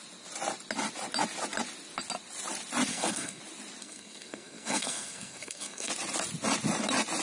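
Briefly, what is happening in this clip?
Hand tools working a woody shrub out of rocky ground: runs of quick, rasping strokes of a blade cutting its stems, broken by short pauses.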